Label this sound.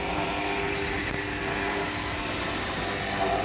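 winch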